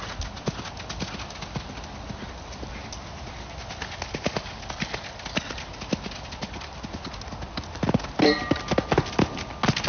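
A horse's hoofbeats on sand arena footing, faint at first, then louder for the last few seconds as the horse comes nearer.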